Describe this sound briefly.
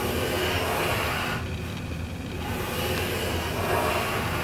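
Pencil sketching on paper.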